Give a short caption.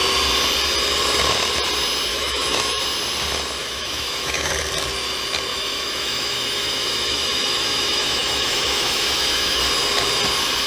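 Electric hand mixer whipping butter, sugar and egg at high speed.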